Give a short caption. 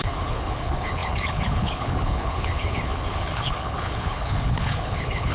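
Small birds chirping in short calls over a low steady rumble.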